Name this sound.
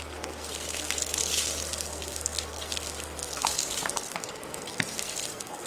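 water splashing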